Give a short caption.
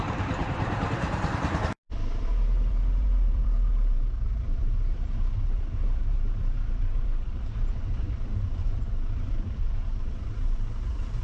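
Jeep running on the road, a steady low engine and road rumble.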